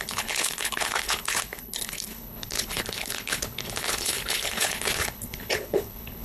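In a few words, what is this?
foil wrapper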